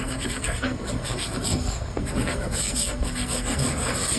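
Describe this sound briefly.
Apple Pencil tip faintly scratching and tapping across an iPad's glass screen in many quick short strokes, laying in shading texture.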